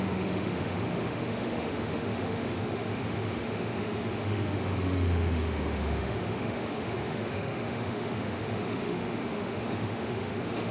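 MTR M-Train metro train running, heard on board: a steady rumble of wheels on rail and traction noise, with a deeper low rumble swelling for about a second and a half midway.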